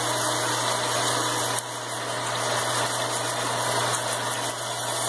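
Electric drill motor running steadily under load as a large twist bit bores the pin hole through thick steel plate.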